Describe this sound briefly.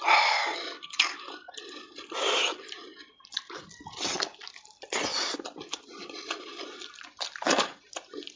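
A person eating mutton curry by hand close to the microphone: wet chewing and slurping in irregular bursts, with small clicks and smacks.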